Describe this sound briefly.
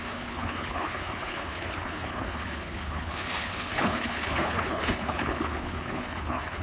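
Komatsu PC200 hydraulic excavator's diesel engine running steadily while its bucket digs into a pile of broken quarry rock.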